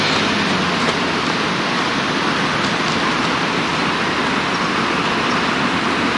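ES2 'Lastochka' electric train approaching on the tracks, heard as a steady rushing noise of wheels on rail.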